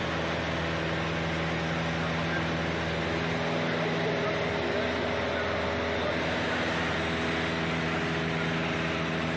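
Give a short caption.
Piper PA-28-180 Archer's four-cylinder Lycoming engine and propeller droning steadily in cruise, heard from inside the cabin.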